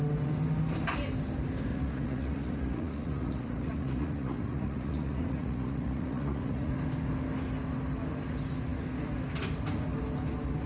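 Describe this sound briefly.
ZiU-682G trolleybus heard from inside the cabin while it drives.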